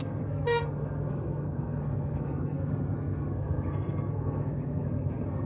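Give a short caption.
Leyland lorry's diesel engine running steadily on the highway, heard from inside the cab.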